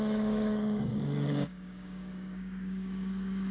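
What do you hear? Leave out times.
Lamborghini Miura's V12 engine running hard at speed.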